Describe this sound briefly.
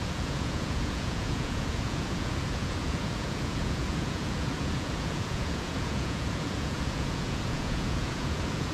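A steady, even rushing noise with a deep rumble underneath, unchanging and without distinct events.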